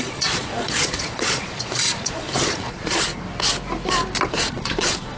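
Food being prepared by hand: irregular knife taps and clicks on a wooden chopping board, with light scraping of vegetables.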